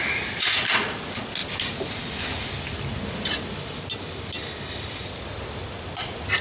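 Metal forks clinking and scraping against plates and a serving platter as food is served and eaten. There are about eight sharp clinks at irregular intervals, with the loudest near the end.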